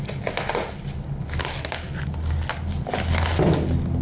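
Plastic packaging wrap on a parcel crinkling faintly as it is handled, cut and pulled open, with a sharp snap or knock about three and a half seconds in.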